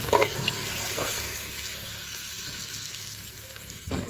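Chicken and potatoes sizzling in a covered iron sac pan over a fire, a steady hiss that fades gradually. A short knock comes just after the start as the metal dome lid is set on, and a dull thump near the end.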